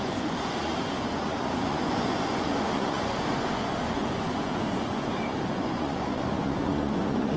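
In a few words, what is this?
traffic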